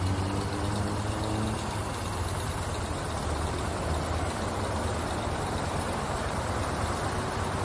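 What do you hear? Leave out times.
City traffic idling at a red light: a steady low engine rumble.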